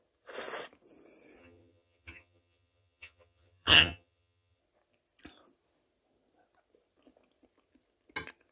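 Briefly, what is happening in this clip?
A person eating spaghetti with fried mushrooms close to the microphone: wet chewing and mouth noises with scattered short clicks.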